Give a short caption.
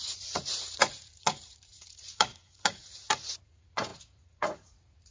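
An axe chopping sharp branch stubs off the wooden roof poles.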